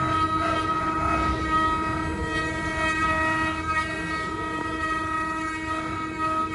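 Spindles of a multi-head 4-axis CNC wood router running as they carve wood: a steady whine of several held tones over rough cutting noise.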